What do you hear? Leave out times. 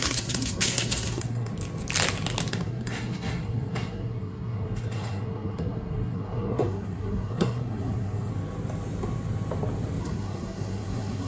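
Hot oil in a deep fat fryer sizzling and crackling as battered food fries.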